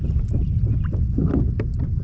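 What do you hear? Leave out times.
Water lapping and splashing against the hull of a Hobie Outback kayak in shallow water, with a steady low rumble of wind on the microphone.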